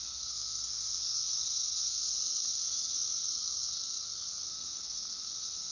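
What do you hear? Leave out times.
Chorus of periodical cicadas (Brood X) in the trees.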